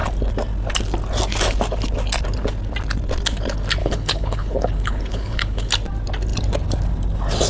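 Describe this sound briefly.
Crisp pani puri shells being cracked open with the fingers and crunched while eating: a run of many small crisp cracks and crunches, over a steady low hum.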